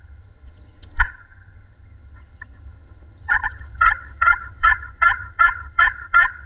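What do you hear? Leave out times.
A turkey friction call (pot call worked with a striker) imitating a hen.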